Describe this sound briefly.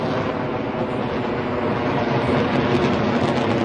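Lockheed Martin F-22 Raptor's twin Pratt & Whitney F119 turbofan engines at high power overhead: a loud, steady jet roar with a buzzing tone running through it.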